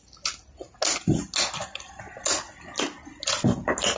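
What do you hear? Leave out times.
Close-miked eating of rice and vegetables by hand: wet chewing, lip smacks and small crunches in quick, irregular clicks, with a few longer hissing mouth sounds.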